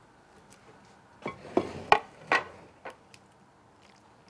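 A few knocks and ringing clinks of a ceramic plate and utensils being handled on a kitchen counter, clustered about two seconds in.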